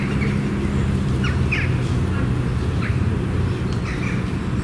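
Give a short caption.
Small birds chirping.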